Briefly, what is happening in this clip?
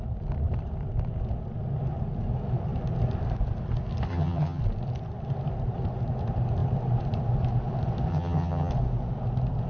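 Steady low rumble of wind and road noise on the microphone of a camera riding along on a moving bicycle.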